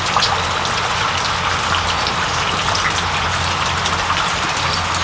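Steady rain falling outdoors, an even patter of drops, with a steady low hum underneath.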